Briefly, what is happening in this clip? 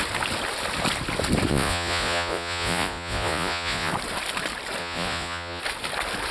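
River water rushing and splashing around wading legs, with wind buffeting the microphone.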